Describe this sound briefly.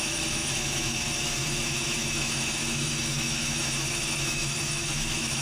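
Homebuilt gas turbine motorcycle engine running under way, a steady high-pitched turbine whine over a rushing noise.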